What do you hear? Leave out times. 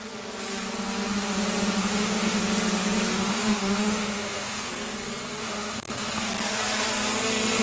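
Small DJI Mini quadcopter drone hovering.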